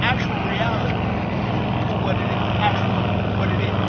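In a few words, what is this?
voices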